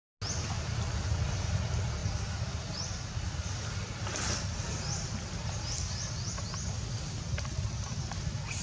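Outdoor ambience: a steady low rumble with a scatter of short, high, rising chirps and one brief rustle about halfway through.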